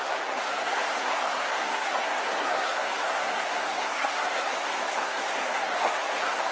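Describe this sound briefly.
Shallow stream running over stones and gravel: a steady, even rush of water.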